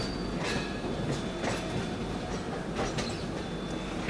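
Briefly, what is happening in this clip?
Railway coach wheels rumbling and clacking over rail joints and points.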